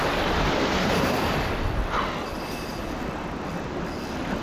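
Steady wind rumble on the microphone over a wash of sea water noise.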